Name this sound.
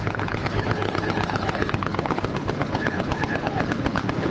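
gunfire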